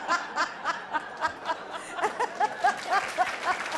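A woman laughing heartily in a long unbroken run of short 'ha' bursts, about three or four a second.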